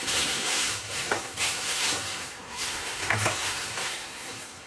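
Packaging being handled during an unboxing: an irregular run of rustles, crinkles and scrapes.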